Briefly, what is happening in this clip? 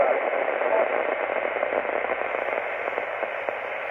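Steady rushing FM static from a Kenwood TS-480HX transceiver's speaker: the received 10-meter signal has gone to noise as the distant station stops talking. The hiss ebbs slightly, with a faint spoken 'uh' in it.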